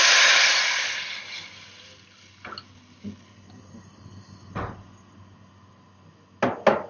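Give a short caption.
Water heating in a frying pan on a portable gas stove.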